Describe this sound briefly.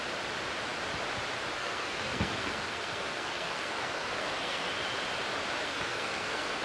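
Steady, even hiss of forest ambience at night.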